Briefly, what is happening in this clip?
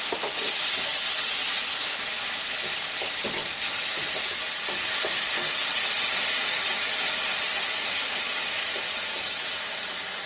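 Hot mustard oil sizzling loudly in a metal karai as a little water is poured onto poppy-seed paste and tomatoes. The sizzle starts suddenly and eases off slowly while a wooden spatula stirs, with a few light knocks of the spatula against the pan.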